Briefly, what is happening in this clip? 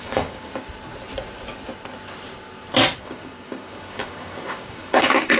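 Antique cast-iron hand can opener cutting around the lid of a tin soup can in short levering strokes.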